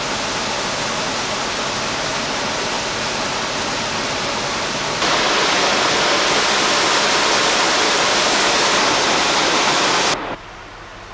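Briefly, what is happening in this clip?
Steady rush of water inside an old stone water mill, with no separate events.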